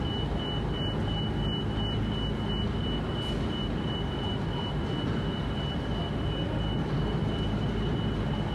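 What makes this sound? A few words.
machinery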